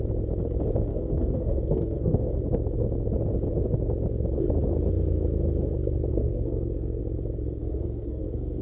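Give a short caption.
Honda NC700 parallel-twin engine running steadily as the motorcycle rides a gravel dirt road, its pitch rising and falling gently a few times. Loose stones and the rough surface add a constant clatter and rattle.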